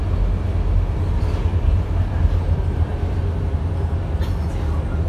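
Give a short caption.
Scania K230UB city bus, with its five-cylinder diesel, heard from inside the passenger cabin while under way: a steady low engine and road rumble.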